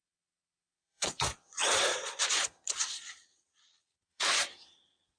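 A shot from a Prime Fork Cygnus Bold slingshot with flat yellow bands: two sharp snaps of the bands on release about a second in, followed by about a second of noisy clatter with a few more sharp ticks, and another short noisy burst near the end.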